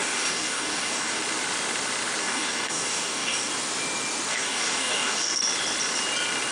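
Cat lapping water from inside a glass vase-shaped fish bowl: faint, scattered little plinks and clicks over a quiet hiss, with a brighter cluster a little past halfway.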